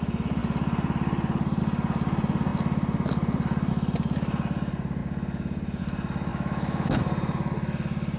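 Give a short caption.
Norwood LM29 portable bandsaw sawmill's engine idling with a steady, low, even throb.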